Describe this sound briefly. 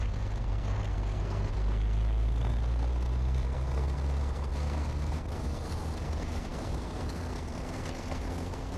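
BMW R1250 RS's boxer-twin engine running under way, with wind and road noise.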